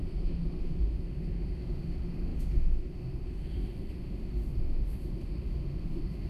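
Airbus A321 cabin rumble while taxiing: a steady low drone of the jet engines and the rolling airliner, with a steady hum running through it and three short bumps about three, five and six and a half seconds in.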